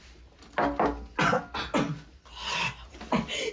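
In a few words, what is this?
coughing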